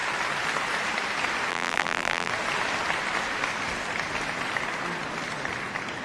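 Large audience applauding in a concert hall, a dense steady clapping that fades away near the end.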